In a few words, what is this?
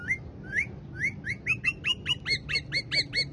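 parakeet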